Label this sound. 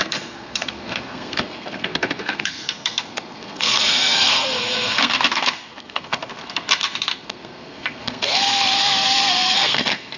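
impact tool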